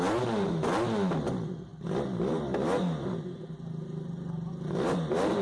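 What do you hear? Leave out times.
Motorcycle engine idling through an aftermarket slip-on silencer, with the throttle blipped into short revs several times.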